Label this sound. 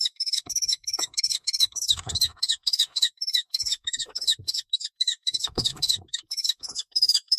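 kestrel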